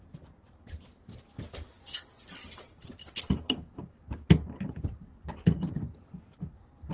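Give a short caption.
A hand tool clicking and knocking against brass plumbing fittings as a fitting is threaded onto a wall water-pipe outlet.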